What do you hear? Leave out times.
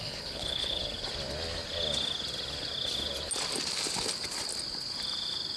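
Insects calling.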